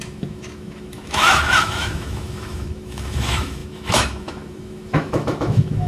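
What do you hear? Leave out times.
Handling and rustling noises as someone moves about.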